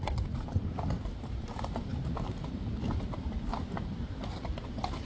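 Hooves of several Friesian horses walking on a concrete yard: an irregular clip-clop of overlapping hoofbeats, over a steady low rumble.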